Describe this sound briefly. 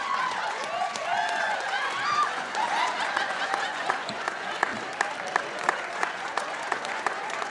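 Live audience laughing.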